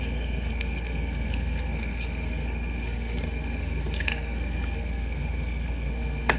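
A few light clicks and taps from a liquid blush and its packaging being handled, the sharpest near the end. Underneath runs a steady background hum with a thin high whine.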